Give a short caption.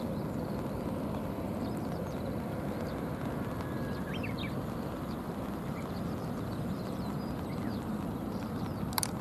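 Steady patter of light rain falling on a river.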